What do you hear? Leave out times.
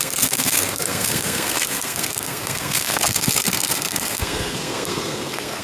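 Continuous crackling and sizzling from a pot of castor seed mash cooking over a small wood fire, full of sharp little crackles.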